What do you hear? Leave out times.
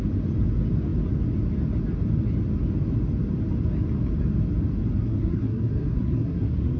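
Steady low rumble of cabin noise inside a Boeing 737-900 on approach, engine and airflow noise heard from a window seat over the wing.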